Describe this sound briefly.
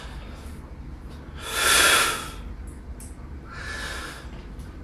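A man's hard breaths out while holding flexed bodybuilding poses.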